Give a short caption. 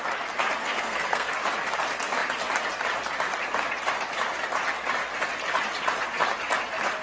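An audience applauding: many hands clapping steadily in a dense patter without a break.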